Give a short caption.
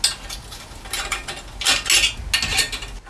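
Light metallic clicks and clinks of a hand tool and exhaust hardware as a motorcycle's slip-on exhaust is undone at its clamp and worked loose.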